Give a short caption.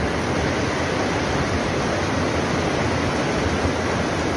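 Heavy tropical rain pouring down in a steady, loud hiss.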